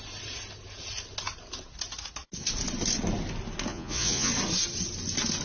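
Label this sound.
sand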